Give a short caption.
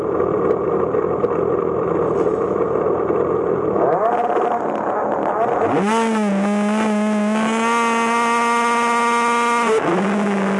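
A Formula 4 race car's engine heard from onboard.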